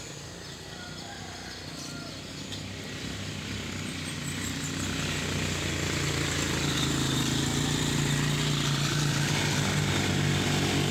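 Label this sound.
engine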